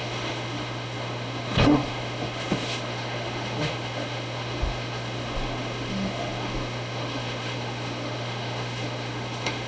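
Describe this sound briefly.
Sharp knocks of a knife chopping at a raw pig's head on a plastic cutting board.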